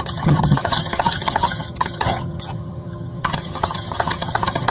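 A spoon stirring a thin glue-and-water mixture in a plastic cup, clicking and scraping against the cup in quick, irregular taps, with a pause of about a second midway.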